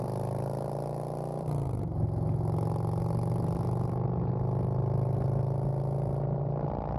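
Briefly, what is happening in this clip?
Harley-Davidson touring motorcycle's V-twin engine running while riding, its pitch falling and rising several times as the revs change, with a couple of brief breaks. A high hiss comes and goes over it.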